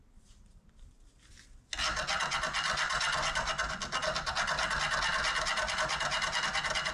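Metal file rasping the end of a threaded rod, rounding it into a dome. A few faint scrapes, then from about one and a half seconds in, quick, steady filing strokes.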